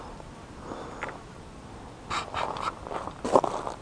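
Crinkling and rustling of plastic zip-lock bags being handled, in two short bursts over the second half.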